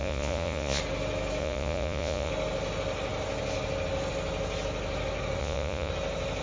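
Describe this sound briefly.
Automatic plastic blow-moulding machine for wash-basin spring hose running.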